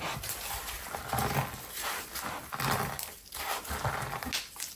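A whole pomegranate rolled back and forth under gloved hands on a bamboo cutting board: repeated rubbing strokes with faint crackling as the seeds loosen and their skins break inside. A sharp tick comes about four and a half seconds in.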